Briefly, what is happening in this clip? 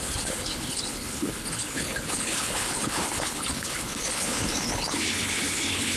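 Cow drinking kudithi, water mixed with rice bran and flour, from a tub: faint slurping and liquid sloshing with small splashes.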